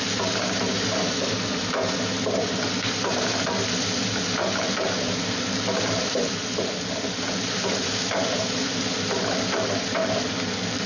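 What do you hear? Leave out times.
Diced tomato, onion, garlic and pork sautéing in coconut oil in a frying pan, a steady sizzle, while a wooden spatula stirs and scrapes, knocking against the pan at irregular moments.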